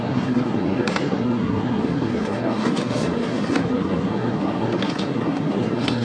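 A steady low hum, with a few light clicks and taps as a paperback book is handled and laid on a self-checkout station's pad.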